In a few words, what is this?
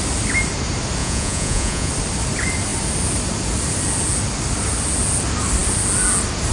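cicadas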